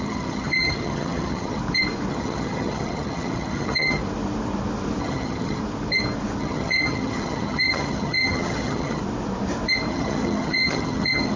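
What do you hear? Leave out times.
Sam4S NR-510F cash register giving a short, high beep for each key pressed as a product name is typed on its flat alpha keyboard.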